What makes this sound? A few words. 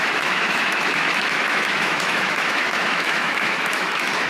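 audience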